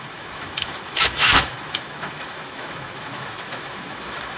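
A cordless drill-driver run in two short bursts, the second louder, about one and a half seconds in, driving screws into the saw's housing.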